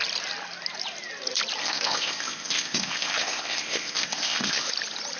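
Kayak paddle strokes dipping into river water, four short splashes about a second and a half apart, with water trickling and sloshing off the blades between them.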